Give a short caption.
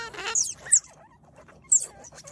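Otters giving high squeaks.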